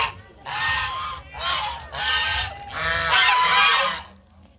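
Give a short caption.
Runs of loud, high honking calls, goose-like, that come in rapid strings with a few short breaks.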